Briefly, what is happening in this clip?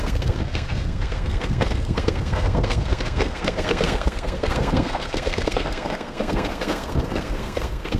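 Mountain bike clattering down a rough dirt trail: tyres rolling over dirt and roots, with many quick knocks and rattles from the frame and chain over bumps, over a steady low rumble.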